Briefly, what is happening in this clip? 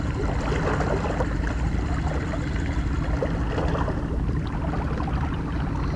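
Steady low drone of a boat engine running on the water.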